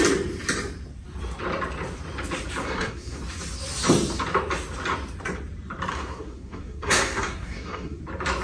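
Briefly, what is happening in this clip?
Scattered wooden clacks and scrapes of pieces being slid and knocked on a children's wooden activity table, irregular and light.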